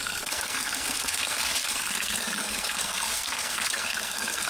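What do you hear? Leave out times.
Water running and splashing steadily into a steel basin as chicken legs are washed by hand.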